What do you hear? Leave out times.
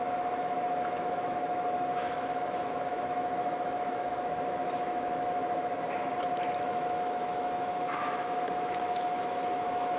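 A steady mechanical hum with one constant tone and a hiss runs throughout.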